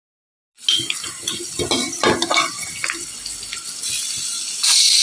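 A metal spoon stirring and scraping kanthari chillies, garlic and curry leaves as they fry in sesame oil in a pan, with light clicks and taps of the spoon on the pan, starting after about a second of silence. A steady hiss comes up near the end.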